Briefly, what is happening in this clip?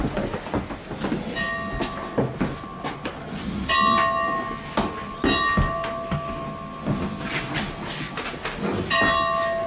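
Church bell rung by hand on its rope, struck over and over at an uneven pace, each stroke ringing on into the next.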